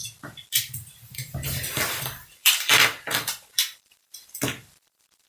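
A Lego toy car and its plastic pieces being handled on a wooden table: scattered light clicks and knocks, the loudest about three seconds in, over a low rumble for the first couple of seconds.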